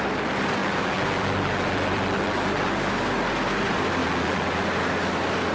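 Steady, loud industrial noise from an electric arc furnace and its melt shop, a dense crackling hiss over a low electrical hum. The hum steps to a new pitch about a second in and again about four seconds in.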